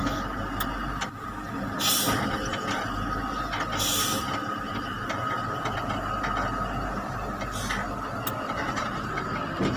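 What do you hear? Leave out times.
Caterpillar 777D haul truck's diesel engine running steadily, heard from inside the cab as the truck dumps its load.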